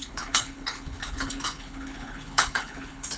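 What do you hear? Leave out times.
A metal spoon clinking and scraping against a bowl of boiled buffalo-meat stew, in scattered sharp clinks.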